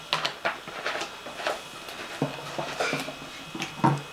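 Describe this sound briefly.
Plastic condiment bottles handled and set down on a tiled kitchen counter: a series of separate clicks and knocks.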